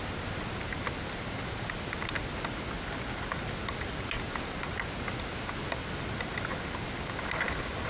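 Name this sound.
ambience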